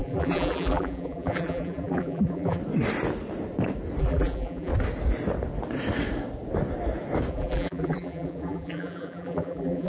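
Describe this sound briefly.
Footsteps and camera-handling noise from someone walking with a hand-held camera, irregular soft clicks and rumbles, with faint voices in the background.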